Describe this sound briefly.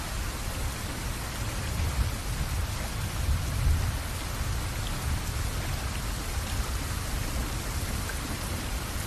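Steady rain falling, with low rolls of thunder.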